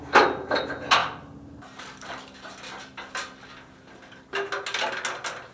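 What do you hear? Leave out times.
Irregular metallic clinks and rattles of parts and tools being handled.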